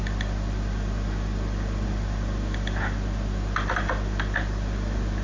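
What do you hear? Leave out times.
Computer keyboard typing.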